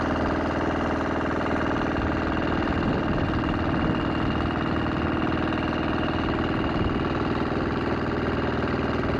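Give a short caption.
Wooden boat's engine running steadily under way, a loud, even hum that holds the same pitch throughout.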